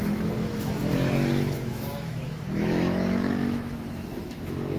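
Motor vehicle engines passing on the street, a steady hum that swells twice with the pitch rising and falling as they go by.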